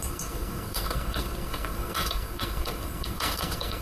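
Typing on a computer keyboard: irregular key clicks, with a few louder keystrokes among them.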